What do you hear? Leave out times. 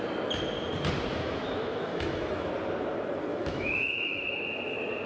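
A volleyball bouncing and thudding on a sports-hall floor, each knock echoing in the large hall, over players' chatter. Two long, high, steady tones also sound.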